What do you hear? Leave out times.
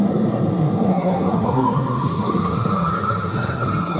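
Tram running through a tunnel, a steady rumble with a low hum.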